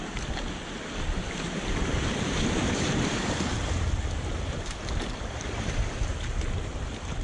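Small sea waves washing and breaking over a low rock ledge at the shoreline, a steady rushing surf that swells louder about one and a half to two and a half seconds in. Wind buffets the microphone, adding a low rumble.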